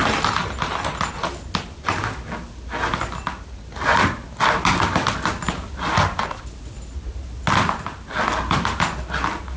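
A series of irregular light taps and knocks.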